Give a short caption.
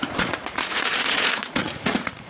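Fireworks display.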